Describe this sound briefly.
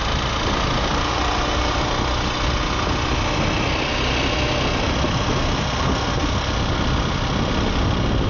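Motorcycle riding along the highway.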